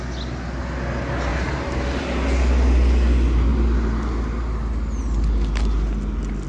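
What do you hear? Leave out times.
A car driving past.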